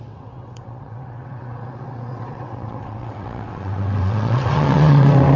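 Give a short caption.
Rally cars at full throttle climbing a hill road, passing one after another: three loud passes, each engine note rising as the car approaches and dropping in pitch as it goes by, the first the loudest.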